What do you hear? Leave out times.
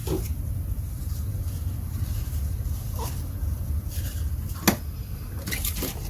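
Small metal brake master cylinder parts handled and set down on a cardboard-covered workbench: a few light clicks and knocks.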